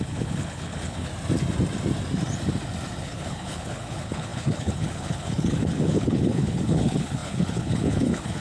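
Kubota rice combine harvesters' diesel engines running, a low uneven rumble that swells louder about five and a half seconds in.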